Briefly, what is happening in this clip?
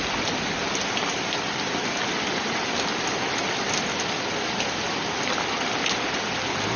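Heavy rain pouring down onto floodwater and pavement, a dense steady hiss with scattered sharp drop hits.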